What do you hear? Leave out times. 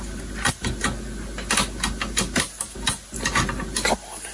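Scattered light metallic clicks and ticks, irregular, of a screwdriver and small screws being worked loose from the sheet-metal chassis of a cassette deck.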